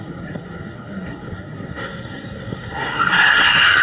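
A child's high-pitched, drawn-out call, like a meow, about three seconds in: it rises, holds, then falls away over nearly two seconds. Before it there is only faint steady room noise.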